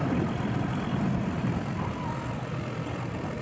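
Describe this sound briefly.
Motorcycle riding along at speed, wind buffeting the bike-mounted microphone loudly.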